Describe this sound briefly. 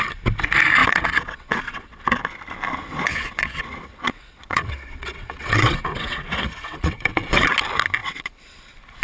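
A climber's hands and body scraping and rustling against Chinese cypress bark, branches and leaves close up, with irregular sharp knocks.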